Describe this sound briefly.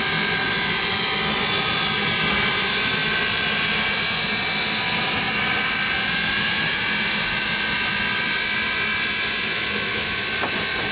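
QR PB15 class steam locomotive hissing steam steadily, with faint steady tones in the hiss.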